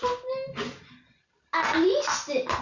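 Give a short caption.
A boy's voice exclaiming and vocalising without clear words.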